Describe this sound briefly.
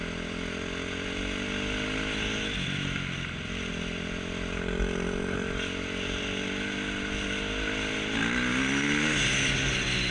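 2008 KTM 250 SX-F's four-stroke single-cylinder engine running under way, its pitch climbing and dropping as the rider works the throttle and gears.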